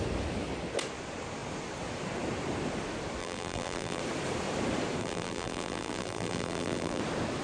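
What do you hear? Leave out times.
Sea surf breaking and washing up a sandy beach in slow swells, with wind buffeting the microphone.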